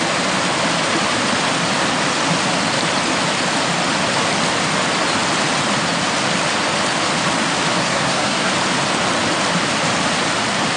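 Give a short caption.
A small stream running over stones: a steady, even rush of flowing water.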